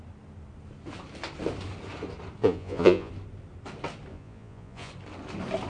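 A plastic trash bag rustling and crinkling as it is poked and dragged with a metal pole across a rusty steel dumpster floor, with irregular scrapes and knocks. The loudest knocks come about two and a half seconds in.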